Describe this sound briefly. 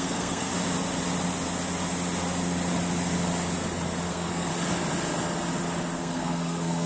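Sea waves washing in and splashing against a rocky shore in a steady rush.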